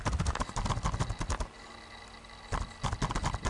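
Computer keyboard typing: a fast run of key clicks for about two seconds, a pause of about a second, then more keystrokes near the end.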